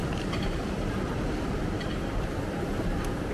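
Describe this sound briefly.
Steady low rumble of a busy railway station concourse, with a few faint light clicks.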